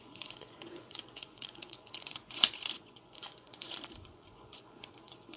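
3x3 mirror cube being turned by hand: an irregular run of faint, quick plastic clicks and clacks as its layers are twisted, the loudest about halfway through.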